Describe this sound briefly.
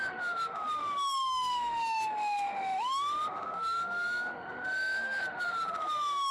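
Fire engine siren wailing.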